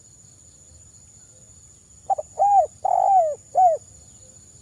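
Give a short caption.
Spotted dove cooing.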